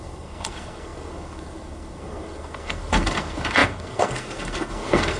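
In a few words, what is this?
footsteps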